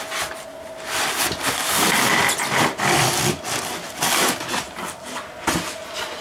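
Black foam packing block being pulled out of a Zortrax M200 3D printer's frame, rubbing and scraping against the frame and the packaging around it. The scraping is loudest in the middle, with a few knocks.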